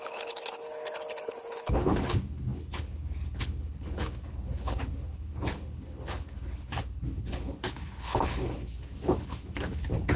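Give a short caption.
Wheat-flour (atta) dough being kneaded by hand in a steel tray: repeated soft squishes and thumps of the dough pressed and turned against the metal.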